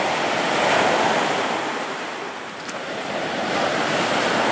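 Small sea waves breaking and washing up a sandy beach, a steady rushing surf that swells about a second in and again near the end.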